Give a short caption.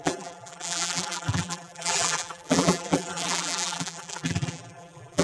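Fireworks display.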